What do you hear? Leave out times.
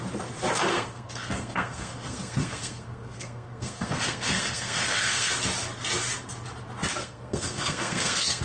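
Styrofoam packing blocks and cardboard rubbing and scraping as they are pulled out of a shipping box: irregular rustling handling noise with a few sharp knocks.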